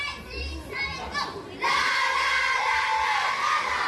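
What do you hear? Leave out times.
A large group of schoolchildren shouting a group yell, many voices at once.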